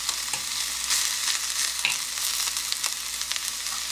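Leftover seasoned namul sizzling steadily in hot oil in an earthenware ttukbaegi, with scattered crackles and pops. A metal spoon stirs and scrapes through the vegetables against the pot.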